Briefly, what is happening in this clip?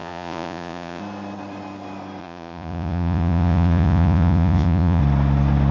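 Rally car engine heard onboard, its note rising and falling repeatedly with throttle and gear changes.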